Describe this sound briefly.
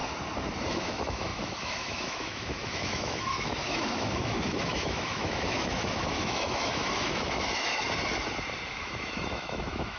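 Container freight wagons rolling past close by, their wheels clattering over the rails.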